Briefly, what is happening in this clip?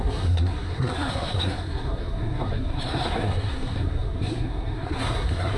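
A boat's outboard motors running steadily, a low rumble under wind and water noise, with faint voices.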